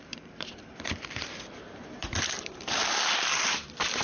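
Trading cards being shuffled, with light taps and clicks, then a loud crinkling of a foil card-pack wrapper lasting about a second near the end.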